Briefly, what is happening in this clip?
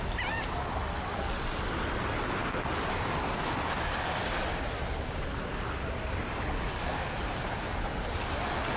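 Surf washing onto a sandy beach.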